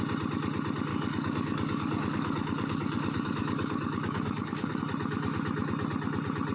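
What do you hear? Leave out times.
Two-wheel walking tractor's single-cylinder diesel engine running steadily with an even, rapid chugging beat.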